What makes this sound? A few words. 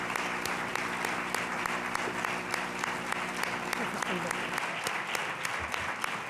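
audience applause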